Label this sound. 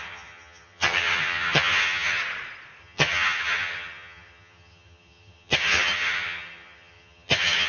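rifle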